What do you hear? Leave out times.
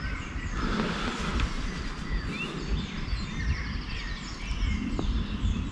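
Small birds singing and chirping: many short, quick, falling chirps and little twittering notes, repeated throughout, over a low background rumble.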